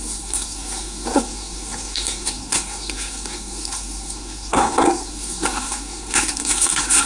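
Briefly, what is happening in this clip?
Scattered light clicks, knocks and rustles of small objects being handled on a counter.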